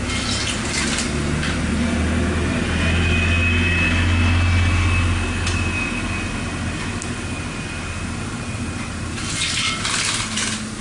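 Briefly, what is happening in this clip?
Canary splashing in a shallow ceramic dish of water in three short bursts.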